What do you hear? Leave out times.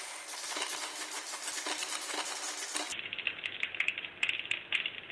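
Typewriter typing: a dense run of typebar strikes clacking against the platen.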